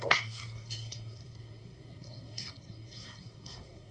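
Metal spoon stirring chicken pieces in a yogurt marinade in a bowl: faint wet squelches and scattered clicks, the loudest about a third of a second in. A steady low hum runs underneath.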